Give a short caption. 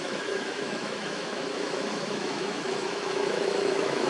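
Steady outdoor background noise.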